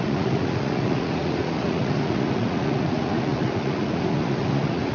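Steady rumble and hum of an R142 subway train standing at the platform with its doors closed.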